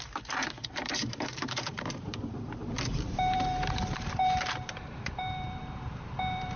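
Keys jangling and clicking as someone settles into the driver's seat of a 2014 Ford Focus, then the car's warning chime sounding from about halfway through: a steady mid-pitched tone repeating about once a second, five times.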